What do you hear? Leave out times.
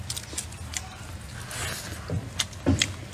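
A person chewing meat from a pork bone close to the microphone, with a string of short wet mouth clicks and smacks.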